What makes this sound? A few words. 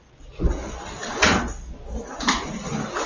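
plastic leaves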